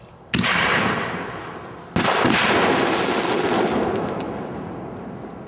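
Two fireworks fired one after the other: a sharp bang about half a second in that trails off over a second or so, then a second bang with a quick follow-up report, trailing off over about two seconds with a few faint crackles near the end.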